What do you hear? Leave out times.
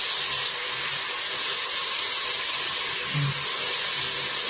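Veal and sliced onions sizzling steadily as they fry in oil and margarine in a stainless steel pot.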